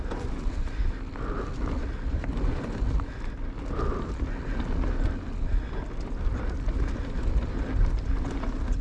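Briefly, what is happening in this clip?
Mountain bike riding fast down a dry dirt singletrack: tyres rolling over dirt and leaves and the bike rattling over bumps, with many small knocks and clicks, over a steady low rumble of wind on the helmet or chest microphone.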